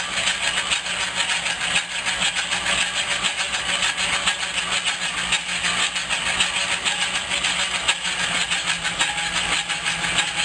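Metal lathe running, its tool bit turning a spinning metal workpiece: a steady mechanical whir with a low hum underneath and a dense, gritty hiss of cutting and gearing over it.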